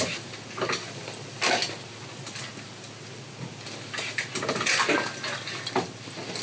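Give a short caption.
Ultrasonic LED mist maker churning water in a glass vessel: faint, irregular spattering ticks over a low steady hum.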